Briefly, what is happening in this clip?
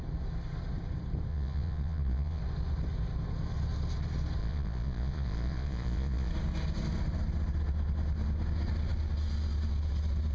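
CSX freight diesel locomotives passing close by: a loud, steady, deep engine rumble with a low hum.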